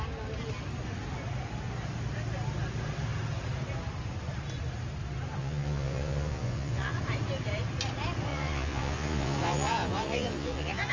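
Steady low rumble of street traffic, with voices chattering in the background.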